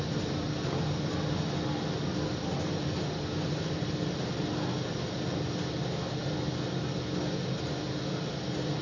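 A machine running steadily: a low hum with a faint even tone, under an even noise that does not change.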